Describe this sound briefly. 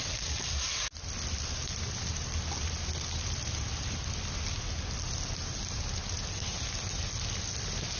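Sliced onions, curry leaves and green chillies sizzling as they fry in a metal wok over a wood fire.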